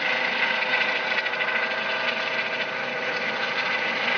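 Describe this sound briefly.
Rescue helicopter flying overhead.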